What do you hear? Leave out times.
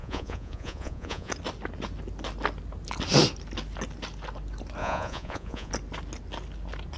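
Close-miked chewing of a McDonald's honey mustard burger with crisp shredded lettuce: a steady run of small crunches and wet mouth clicks.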